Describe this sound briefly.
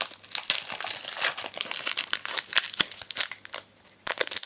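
Foil Pokémon card booster pack wrapper crinkling and rustling in irregular bursts as it is handled and opened.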